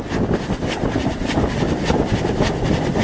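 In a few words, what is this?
steam locomotive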